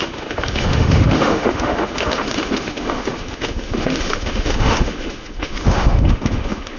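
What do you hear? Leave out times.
Mountain bike riding fast down a rough, rocky dirt trail: an uneven run of knocks, rattles and low thumps as the bike jolts over rocks and roots, picked up by a camera mounted on the handlebars.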